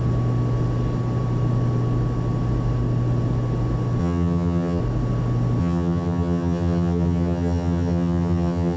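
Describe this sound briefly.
Steady, loud drone of running industrial machinery: a deep, even hum with a thin steady high whine above it.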